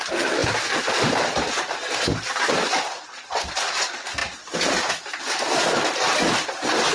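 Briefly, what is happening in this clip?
Horsehair plaster being pried and scraped off wooden lath, with a dense, irregular run of cracks and clatter as pieces break away and fall.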